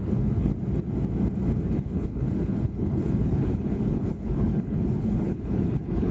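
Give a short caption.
Airliner cabin noise as the plane rolls along the runway: a loud, steady rumble of engines and wheels on the tarmac.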